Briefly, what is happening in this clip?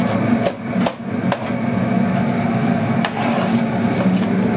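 Jerk chicken being chopped on a cutting board.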